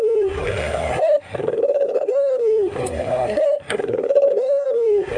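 Ringneck dove (the domestic 'puter' dove) cooing loudly close by. It repeats a rolling coo phrase about every two seconds.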